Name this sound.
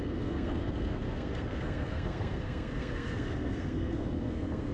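dirt bike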